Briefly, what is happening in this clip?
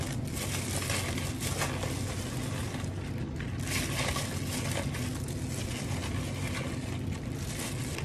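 Raw cabbage leaves and shredded carrot being tossed and squeezed by hand in a glass bowl while being salted for pickling: crisp, irregular rustling and crunching of the leaves, with scrapes against the glass.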